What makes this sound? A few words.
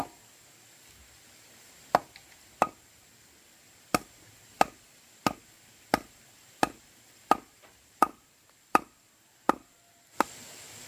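wood striking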